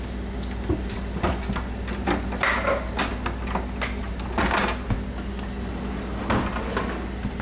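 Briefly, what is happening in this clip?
Scattered light clicks and knocks of seasoning containers and kitchen items being handled at the stove, some in quick pairs, over a steady low hum.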